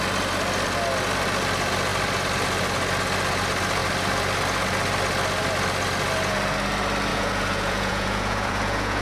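Old tractor engine running steadily under load as the tractor pulls through deep mud. Its note rises slightly about six and a half seconds in.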